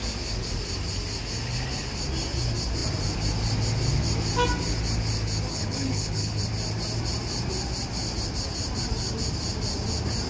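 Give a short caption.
Cicadas buzzing in a steady, high, rapidly pulsing drone.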